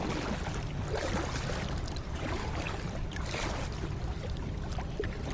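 Lake water lapping and splashing against the hull of an inflatable kayak as it is paddled through light chop, with a few brief louder splashes from the paddle strokes over a low rumble.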